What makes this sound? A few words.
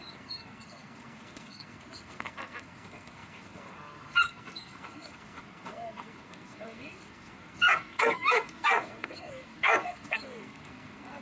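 dog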